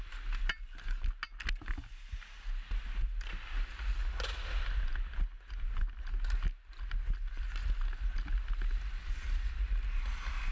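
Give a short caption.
Ice hockey skates scraping and carving on the ice, with sharp clacks of a stick handling the puck, heard through a helmet-mounted camera over a steady low rumble.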